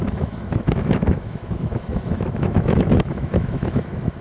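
Gusty hurricane wind buffeting the microphone in irregular, rapid thumps, with the storm surf beneath it.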